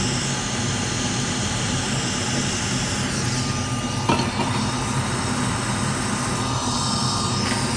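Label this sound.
hot air station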